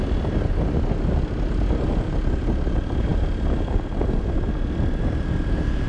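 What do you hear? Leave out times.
Wind buffeting the microphone of a camera on a moving motorcycle, a steady low rumble with the motorcycle running underneath and a faint steady whine.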